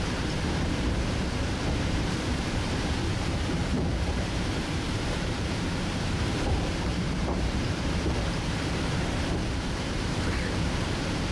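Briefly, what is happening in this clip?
Steady, loud rushing noise of a Metro-North electric commuter train running at speed, heard from on board.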